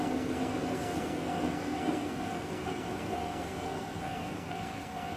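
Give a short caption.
Japanese level-crossing warning bell ringing in a steady pulsing rhythm while a Hakone Tozan Railway electric train rumbles across and away.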